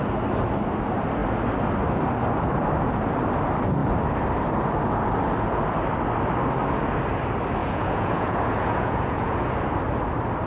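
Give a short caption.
Steady city-street traffic noise of cars driving past.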